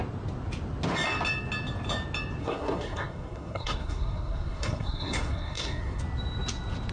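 Refrigerator door pulled open about a second in, the glass bottles in its door shelves knocking together and ringing; a string of lighter glass clinks and knocks follows.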